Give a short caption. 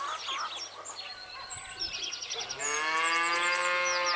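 Farmyard animal calls, chiefly chickens clucking and roosters crowing, repeating one after another.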